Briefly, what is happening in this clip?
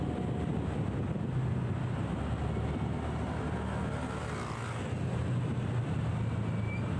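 Riding on a motorcycle: loud, steady wind rush on the microphone with engine and road noise underneath.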